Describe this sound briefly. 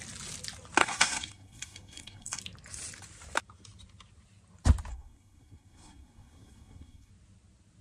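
Rustling and crinkling of a disposable plastic glove and foil food tray being handled.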